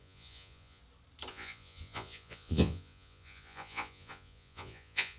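Irregular small clicks, taps and rustles of wires and a rubber grommet being pushed through the plastic back of a headlight housing by gloved hands, with one louder knock about two and a half seconds in.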